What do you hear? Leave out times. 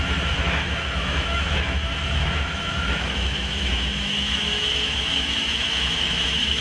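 Racing car's engine running at speed around a short oval, heard from a camera mounted on the car, under a steady rush of wind and road rumble.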